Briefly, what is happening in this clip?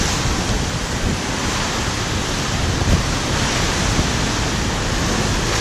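Steady rushing noise of wind and moving water, with no distinct knocks or tones.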